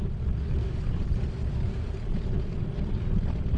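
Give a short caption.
Steady low rumble of wind on the microphone and bicycle tyres rolling over a concrete path while riding, with a few faint clicks.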